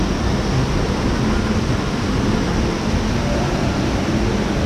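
Indoor waterfall: a curtain of water falling down a wall into a fountain pool with splashing jets, making a steady, even rush.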